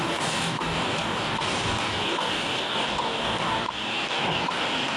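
A car's turn-signal indicator ticking inside the cabin, an even tick-tock of about two to three clicks a second over a faint steady hum.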